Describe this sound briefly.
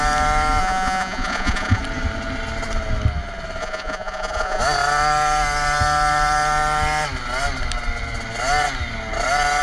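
KTM SX 50's 49cc single-cylinder two-stroke engine revving as the mini motocross bike is ridden around a dirt track. The engine pitch climbs in four long runs, with shorter blips between them, and drops back each time the throttle is eased for a corner.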